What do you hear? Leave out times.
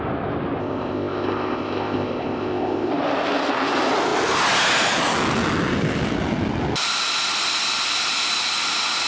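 F-35 Lightning II's F135 turbofan whining steadily on the ground, with several high tones.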